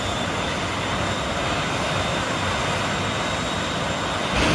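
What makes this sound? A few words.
jet engine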